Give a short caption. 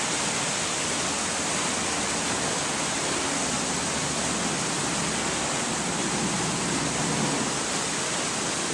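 Loud, steady rushing of white water cascading over rocks in a river, a waterfall-like noise.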